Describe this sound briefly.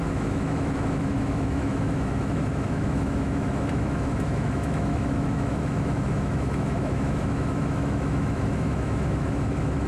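Cummins Westport ISX12 G natural-gas engine of a 2016 MCI D4500CT CNG commuter coach running steadily at an even pitch over a continuous low rumble.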